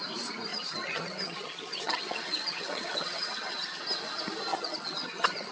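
Birds chirping in short repeated notes over a steady high-pitched background buzz, with one sharp click a little after five seconds in.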